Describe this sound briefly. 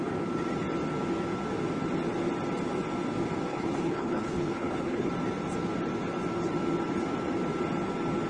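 Steady cabin noise of a Boeing 737-700 jet airliner.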